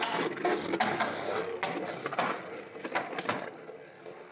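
Two Beyblade spinning tops clashing and scraping in a clear plastic stadium: rapid clattering hits for about three and a half seconds, then quieter as the tops spin apart.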